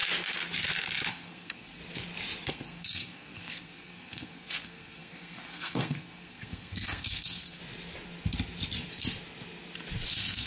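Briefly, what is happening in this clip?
Die-cast metal toy car bodies and small parts clinking and knocking against each other and the table as they are handled and set down, in scattered taps and clicks.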